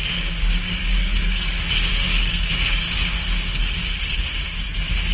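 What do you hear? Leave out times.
Motorcycle engine running while riding through traffic, with wind rushing over the bike-mounted microphone as a steady rumble and hiss.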